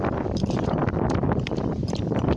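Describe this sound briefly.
Steady wind rumbling on the microphone, with scattered light clinks of metal spoons against ceramic plates during a meal.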